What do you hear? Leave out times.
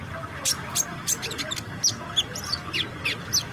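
Van Hasselt's sunbird calling: a long run of sharp, high ticks, loose at times and in quick clusters at others, mixed with short high twittering chirps and trills.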